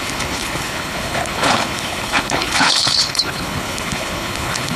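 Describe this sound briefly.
Wooden spoon and pestle knocking against a wooden mortar.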